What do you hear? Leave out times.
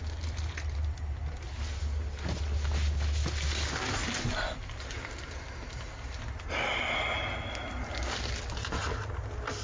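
Rustling and handling noise inside a truck cab, with scattered clicks and taps from hands on the dashboard plastics.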